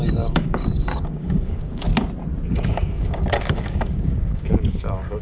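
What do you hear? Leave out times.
Wind buffeting the microphone over open water, with a low steady hum that shifts in pitch now and then.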